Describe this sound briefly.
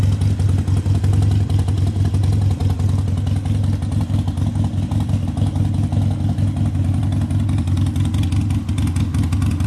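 Harley-Davidson Sportster Iron 883's air-cooled 883 cc V-twin idling steadily, with no revving.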